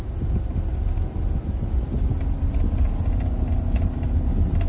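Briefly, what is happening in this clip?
Car driving on an unpaved gravel road, heard from inside the cabin: a steady low rumble of tyres and road with the engine note drifting slowly up and down, and a few faint knocks.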